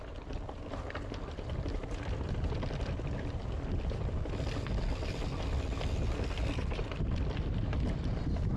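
Wind buffeting the microphone of a camera riding on a mountain bike on dirt singletrack, over the rumble of tyres on the trail and scattered small clicks and rattles from the bike; it grows a little louder after the first couple of seconds.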